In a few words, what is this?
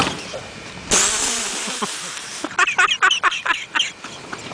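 ATV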